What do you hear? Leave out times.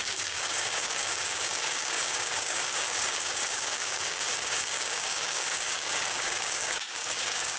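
Minced meat and eggs sizzling steadily as they fry in a pan.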